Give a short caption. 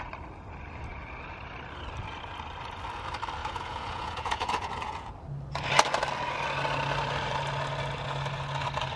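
Small RC car's electric motor and gears whirring as it drives over concrete.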